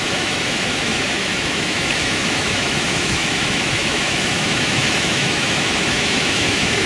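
Sea surf breaking over lava rocks and washing onto a pebble shore, a steady rushing hiss without lulls.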